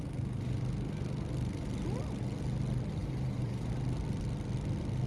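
A steady low mechanical hum, like a small engine running at idle, with a faint short rising tone about two seconds in.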